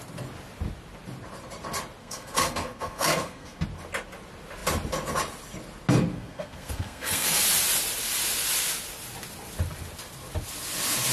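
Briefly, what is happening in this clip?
Dry hay rustling in long bouts as it is handled and pushed into a wire rabbit cage.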